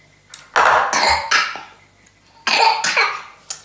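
A child coughing in two loud, rough bouts after a gulp of fruit drink, with a short knock just before the end.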